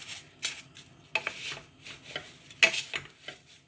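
Wooden spoon stirring diced apples and sugar in a stainless steel cocotte: repeated scraping strokes, with two sharper knocks of the spoon against the pot about one and a half and three seconds in.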